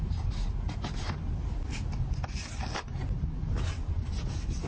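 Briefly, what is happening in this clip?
Fingers rubbing and pressing paper stickers onto a planner page, with scraping from metal tweezers and short irregular clicks of handling, over a steady low rumble.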